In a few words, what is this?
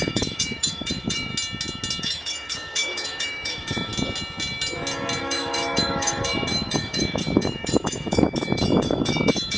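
train horn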